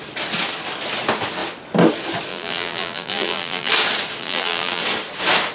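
Packaging being handled: a series of rustles and scrapes of a cardboard product box and crinkling plastic wrap, loudest from about three and a half seconds in to near the end.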